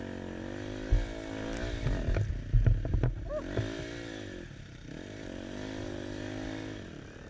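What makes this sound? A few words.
dirt bike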